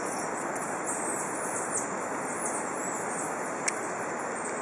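Tropical rainforest ambience: a steady hiss under a run of high-pitched, sweeping chirps repeating every half second or so, over a thin steady high whine; a single click about four seconds in.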